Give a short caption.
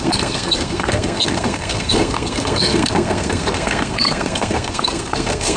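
A horse's hooves clopping on a dirt track as it pulls a cart, with many small irregular clicks and knocks from the moving cart.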